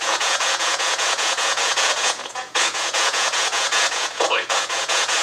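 SB-7 spirit box sweeping through radio stations: a steady hiss of static chopped several times a second, with brief snatches of radio sound. One snatch about four seconds in is taken by the investigators for a voice saying "boy".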